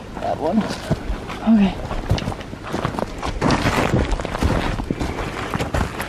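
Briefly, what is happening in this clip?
Dry conifer twigs snapping as they are broken off by hand, in many sharp, separate cracks.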